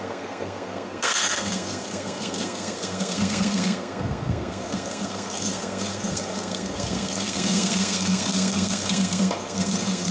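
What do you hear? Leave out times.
Water from a kitchen tap splashing into a stainless steel sink.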